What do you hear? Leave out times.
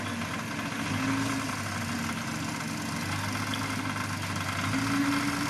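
Diesel dump truck engine running while its hydraulic hoist raises the tipper bed to dump a load of soil; the engine speed rises and falls a few times.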